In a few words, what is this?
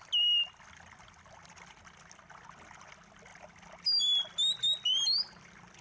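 magpie-robin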